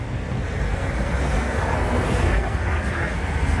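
Loud, steady rumble of road traffic, a heavy vehicle running close by, loud enough to drown out conversation. A short spoken "Huh?" cuts through it near the end.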